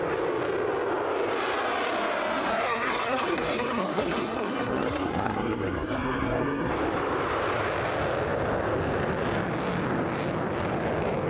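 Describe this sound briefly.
Mitsubishi F-2 fighter jets' single F110 turbofan engines, a loud continuous jet noise as the aircraft fly display maneuvers.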